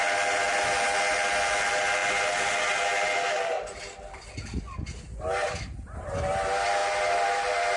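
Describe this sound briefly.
Steam locomotive's chime whistle blowing from the moving train.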